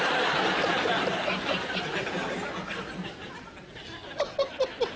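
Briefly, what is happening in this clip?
A man laughing helplessly and half stifled: long breathy, wheezing laughter.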